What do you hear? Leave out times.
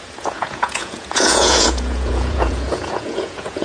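Close-miked mouth sounds of eating spicy fried chicken: irregular wet chewing, smacking and biting clicks.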